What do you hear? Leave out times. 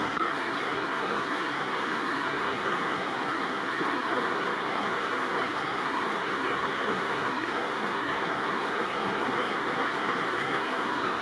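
Spring-fed mountain stream running down a hillside, a steady rush of water.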